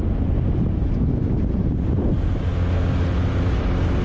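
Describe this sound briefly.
Motorboat engine running steadily under way, with wind buffeting the microphone.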